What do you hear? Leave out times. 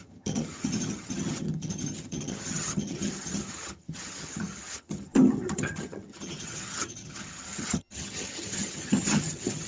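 Hand plastering of sand-and-cement mortar on a ceiling with a trowel.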